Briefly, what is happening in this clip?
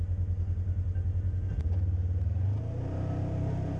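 Off-road vehicle's engine running at low revs with a regular throb as it crawls along a dirt trail.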